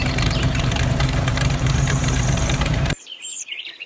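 Tractor engine running steadily, cutting off suddenly about three seconds in; birds chirp after it.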